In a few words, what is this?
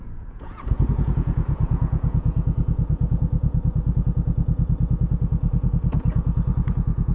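motorcycle engine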